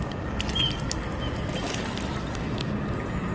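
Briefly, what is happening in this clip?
Mute swans and mallards dabbling at the water surface for floating pellets: scattered soft clicks and slurps of bills in the water over a steady low rumble.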